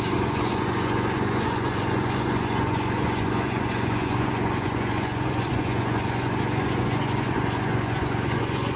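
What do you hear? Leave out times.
Small petrol engine on a walk-behind corn-row cultivator running steadily at working speed while the machine tills between the corn rows.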